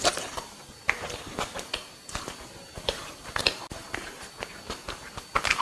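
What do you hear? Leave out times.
Eating by hand, close up: fingers mixing and squishing biryani rice with curry on a banana leaf, and chewing with wet lip smacks, heard as many short irregular clicks and smacks.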